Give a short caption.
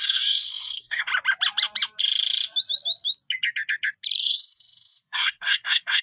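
Asian pied starling (jalak suren) singing without pause: a loud, varied medley of gliding whistles, rapid rattling trills and harsh chattering notes.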